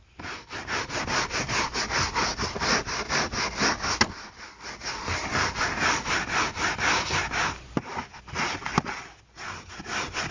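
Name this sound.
carpet scrubbing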